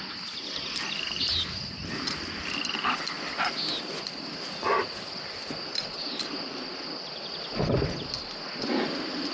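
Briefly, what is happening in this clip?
Evening outdoor ambience of insects, likely crickets, trilling steadily in a high band.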